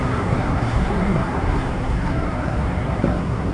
Queens Cres, Kingston, ON, Canada - Outside Leonard Hall
Please refer to the audio file for names of the location and the recordist. This soundscape recording is part of a project by members of Geography 101 at Queen’s University.